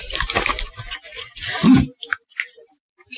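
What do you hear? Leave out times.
A plastic snack bag crinkling as a hand rummages in it for popcorn, in two spells.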